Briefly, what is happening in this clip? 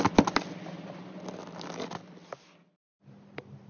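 Slime handled by hand at close range. First, bead-filled crunchy slime gives a dense, continuous crackling. After a short break comes the sticky tearing and clicking of fluffy slime being pulled apart.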